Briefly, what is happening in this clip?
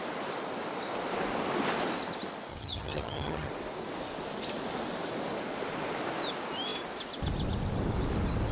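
Birds chirping and calling, many short high chirps, over a steady low rumble.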